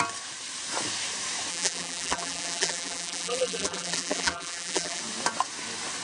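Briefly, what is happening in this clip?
Onion and spice pastes sizzling in hot oil in a metal karai, stirred with a metal spatula that scrapes and clicks against the pan over and over.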